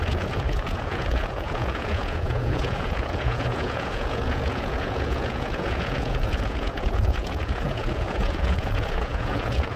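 Steady, loud wind rush buffeting the microphone on a motorcycle at highway speed, over a low road-and-engine rumble.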